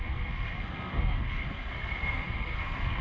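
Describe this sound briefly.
GE90-115B turbofans of a Boeing 777-300ER running at taxi power: a steady high whine over a low rumble.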